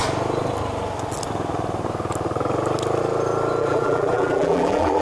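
Piaggio Medley 125 scooter's single-cylinder four-stroke engine running low and quiet as the scooter turns, then accelerating with a rising note and growing louder over the last second and a half.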